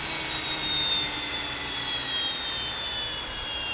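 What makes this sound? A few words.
gas turbine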